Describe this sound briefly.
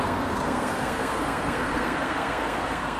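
Steady rumbling vehicle noise, with a low engine drone in the first part.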